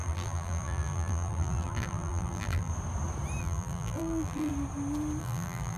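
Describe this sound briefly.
Night-time outdoor ambience: insects trill steadily at a high pitch over a low hum.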